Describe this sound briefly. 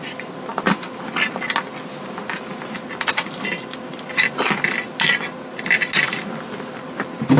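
Irregular metal clicks and clinks of pliers and an adjustable wrench on the nut and fittings of a plastic-bottle pinwheel's hub, mixed with crackling of the thin plastic blades as they are handled.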